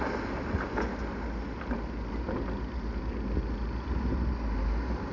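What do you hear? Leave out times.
Heavy diesel construction machinery running steadily.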